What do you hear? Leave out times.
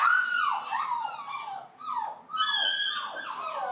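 A young puppy crying in a wire crate.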